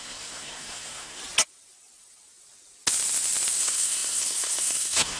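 Electrical static hiss from a dead audio feed. A sharp click comes about one and a half seconds in and the hiss drops lower, then it jumps to a much louder hiss with a steady high-pitched whine for about two seconds. It falls back to a lower hiss and cuts off abruptly at the end.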